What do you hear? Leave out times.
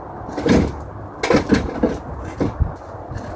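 Clay roof tiles knocking and clacking against each other as they are handled and laid back in place: irregular sharp knocks in small clusters.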